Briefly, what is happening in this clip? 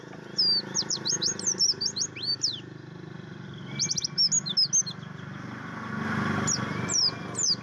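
Pleci buxtomi white-eye singing: several short phrases of rapid, high, sweeping chirps.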